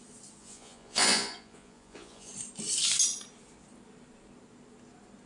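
A single sharp clack about half a second in, then a rattling scrape a little later, as the torch body and its wired charging board are handled and set down.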